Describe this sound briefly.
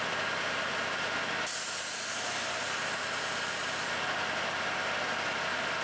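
Track tamper machine's diesel engine running steadily while the machine stands on its hydraulic jack legs.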